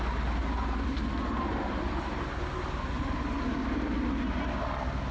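Steady low engine rumble with a wash of street noise, nothing sudden.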